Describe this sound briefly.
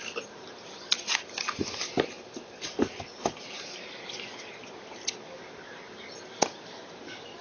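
Trading cards being handled and squared into a stack in the hands.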